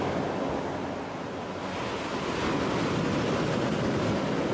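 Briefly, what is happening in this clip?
Sea waves breaking and washing over a rocky, stony shore.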